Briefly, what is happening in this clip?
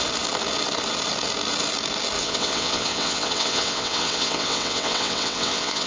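Robotic pulsed gas metal arc welding (pulsed MIG): the arc makes a steady hiss with fine crackle, unbroken throughout.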